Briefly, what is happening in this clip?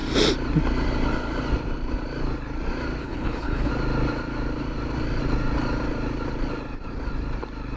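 Dual-sport motorcycle engine running steadily under way on a dirt road.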